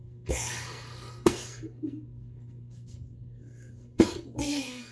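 A plastic toy ladder striking a man twice, two sharp smacks about three seconds apart, with breathy grunts and gasps around each blow.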